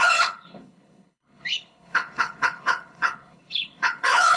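Domestic fowl calling: a few short clucks, then a longer drawn-out call; after a pause, a run of about five evenly spaced clucks leads into another longer call near the end.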